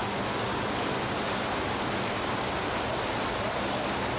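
Steady rush of churning seawater along the side of a moving ship.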